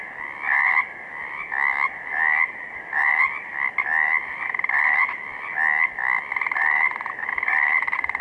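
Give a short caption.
A chorus of Pacific chorus frogs (Pseudacris regilla): males' advertisement calls, short croaks repeated in quick succession by several frogs at once, overlapping without a pause.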